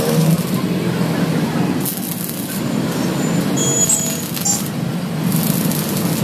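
Stick arc welding: the electrode arc crackling and sizzling while tack welds are laid on the corners of a steel square-tube frame, over a steady low hum.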